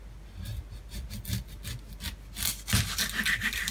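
Kitchen knife scraping and trimming the dry papery skin off a whole onion on a plastic cutting board: a run of short rasping, crackling strokes, with two sharper knocks about three seconds in, then a denser crackle of skin coming away near the end.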